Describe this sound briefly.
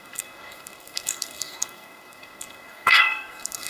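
Close-up eating sounds: soft food chewed, with a few crisp crunches and clicks, and a wooden spoon scraping the inside of an enamelled cast-iron pot.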